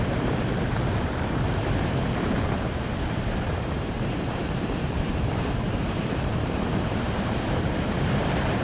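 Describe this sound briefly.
Loud, steady wind noise on the microphone of a camera moving along a road, an even rushing strongest in the low end with no breaks.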